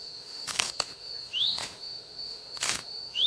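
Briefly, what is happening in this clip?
Wild ambience of sharp irregular clicks, a steady high insect-like trill and short bird chirps.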